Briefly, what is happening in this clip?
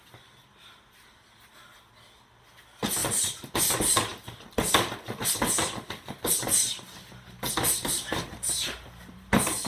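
Kicks and gloved punches landing on an Everlast Powercore freestanding heavy bag.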